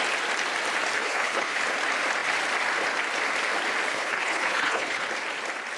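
A large audience clapping steadily, fading out near the end.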